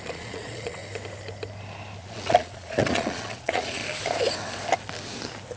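Mostly near silence, with a few faint, short crackling noises between about two and a half and five seconds in, as water is poured into the hot tip of an Instantvap oxalic acid vaporizer.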